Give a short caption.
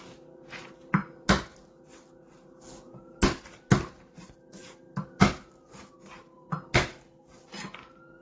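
Irregular sharp knocks and taps of a knife and fingers on a plastic cutting board as garlic cloves are broken apart and peeled, over a steady hum.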